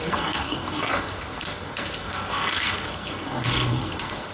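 Close-miked eating sounds: a person chewing fried battered food with the mouth closed, making many small wet clicks and smacks, with a sharper click about a second in. A short low hum comes near the end.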